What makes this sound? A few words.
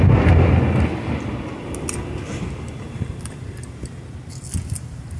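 pliers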